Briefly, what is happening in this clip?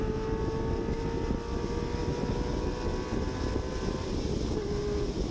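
Heavy wind rush on a hood-mounted camera at freeway speed. Under it.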